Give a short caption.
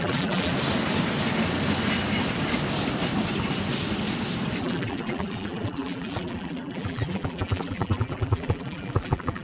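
Narrow-gauge forest railway train behind the steam locomotive Amamiya No. 21, rolling along the track with a dense, rapid clatter of wheels on rail.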